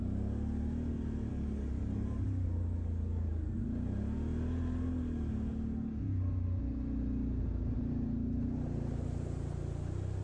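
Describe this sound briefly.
Can-Am Outlander XMR 570's V-twin engine running while the ATV is ridden.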